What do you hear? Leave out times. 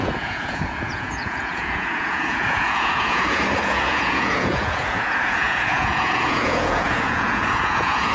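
Cars passing one after another on the asphalt road close by, their tyre noise swelling and fading several times.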